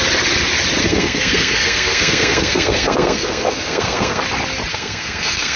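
Wind rumbling on a phone microphone over the hiss of traffic on a rain-wet road, with the hiss swelling near the end.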